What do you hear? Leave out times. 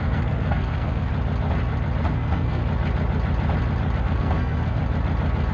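Chevrolet 6.5-litre V8 diesel idling steadily in −8 °F cold soon after a cold start, heard close to the tailpipe: a loud, even exhaust pulse with diesel clatter, no revving.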